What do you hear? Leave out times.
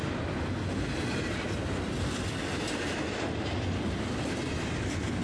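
Union Pacific double-stack intermodal freight train rolling past at speed.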